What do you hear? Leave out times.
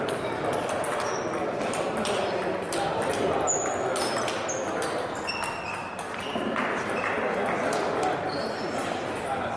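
Table tennis rallies: the ball clicks sharply off the bats and the table in quick, irregular runs, with more ball sounds from other tables mixed in. Voices murmur steadily underneath.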